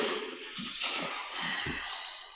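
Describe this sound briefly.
Thin Bible pages rustling as they are leafed through, with a few light clicks and a dull knock on a wooden lectern.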